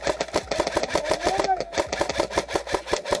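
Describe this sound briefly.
Airsoft electric rifle firing on full auto.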